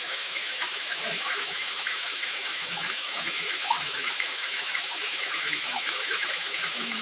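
Mountain stream running steadily, with a steady high-pitched insect chorus over the water.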